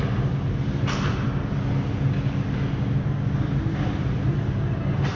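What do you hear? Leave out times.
A steady low mechanical hum.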